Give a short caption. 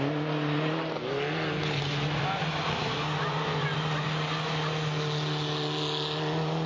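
Mitsubishi Lancer Evolution rally car's turbocharged four-cylinder engine running hard at high revs as the car slides on dirt, its pitch dropping and rising a few times with the throttle.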